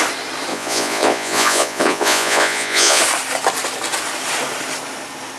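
Canvas tote bag being lifted and turned over by hand: fabric rustling with scattered light clicks and knocks, one sharper tap about half a second in.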